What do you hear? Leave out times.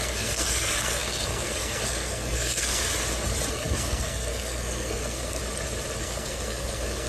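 Chopped onions frying in oil in a pot, sizzling steadily.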